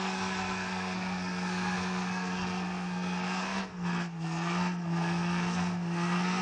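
Engine held at high revs at a steady pitch under a loud rushing hiss, the pitch dropping slightly about four seconds in.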